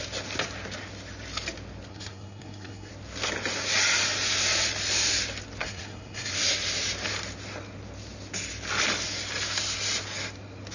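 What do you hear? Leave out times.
Cardboard carton flaps and polystyrene foam packaging rubbing, scraping and rustling as an induction cooker is slid out of its box.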